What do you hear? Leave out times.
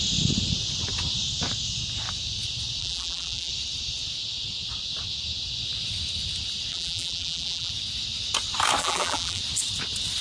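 Steady high-pitched chorus of insects, like crickets, droning without a break.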